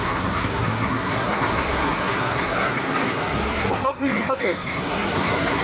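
A motorcycle engine running steadily at idle, with a short spoken phrase over it near the end.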